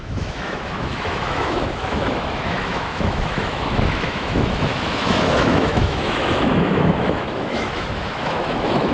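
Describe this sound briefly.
Rough, foaming sea rushing and splashing around a sit-on-top kayak as it is paddled out, in repeated surges, with wind buffeting the microphone.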